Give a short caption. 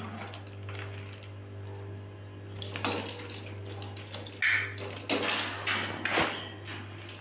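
A lory moving about its wire cage: scattered clicks, knocks and clinks as it climbs the bars and knocks against plastic ball toys and wooden perches.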